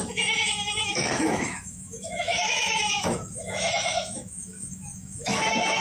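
Goats bleating: about five separate wavering bleats, some close together.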